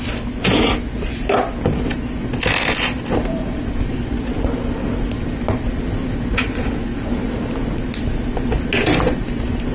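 Small plastic LEGO pieces clicking and rattling as they are handled and pressed together by hand, a scatter of sharp light clicks with a few brief rustling bursts from fingers near the start.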